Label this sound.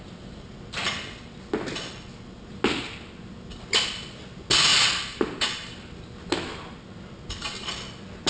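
barbell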